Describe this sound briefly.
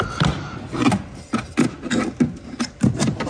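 Black plastic scuttle panel being pulled out from under the windscreen wipers.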